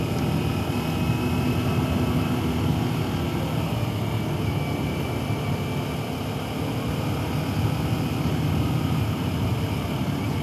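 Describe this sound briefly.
Motorcycle engine running under way, its note rising and falling with the throttle, over steady wind noise on a helmet-mounted microphone.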